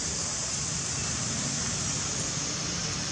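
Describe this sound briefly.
Steady outdoor background noise: a low rumble with an even high hiss above it, unchanging throughout, with no monkey calls.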